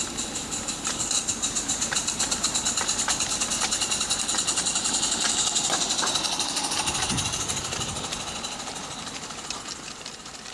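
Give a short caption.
Live-steam Accucraft Ragleth garden-railway locomotive working hard with a train of loaded mineral wagons: rapid, even exhaust beats and wheels running on the rails, with a few sharp clicks.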